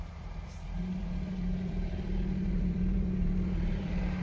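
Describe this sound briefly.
DAF XF 450 truck's six-cylinder diesel engine idling steadily.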